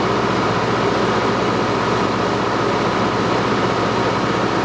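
Cessna 150L's Continental O-200 four-cylinder engine and propeller running steadily, heard inside the cabin over a rush of air.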